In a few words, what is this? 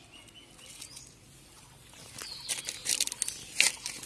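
bird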